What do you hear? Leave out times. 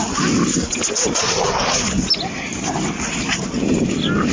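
A dog barking amid the indistinct murmur of a crowd.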